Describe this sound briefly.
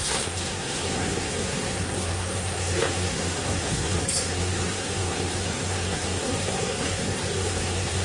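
Hamburger steak frying in a pan, a steady sizzle over a constant low hum, with scattered clinks and knocks of dishes and utensils.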